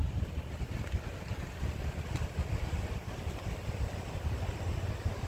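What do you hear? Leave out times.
Wind rumbling on the microphone over slow-moving vehicles.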